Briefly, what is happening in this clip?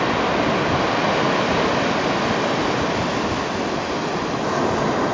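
Heavy Atlantic surf breaking on a sandy beach and washing around the rocks, a steady rush of waves.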